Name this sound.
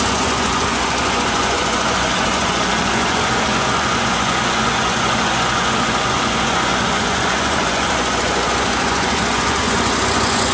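diesel engine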